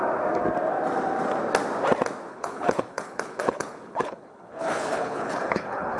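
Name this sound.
airsoft gun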